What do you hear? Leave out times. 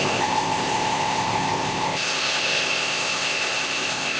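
Jet engine noise of an aircraft in flight.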